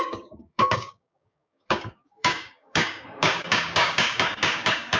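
Repeated metal knocks on a pressure cooker as its bulged, blown-out bottom is beaten flat. A few ringing knocks come first, then about a second's pause, then the knocks come faster, around three to four a second.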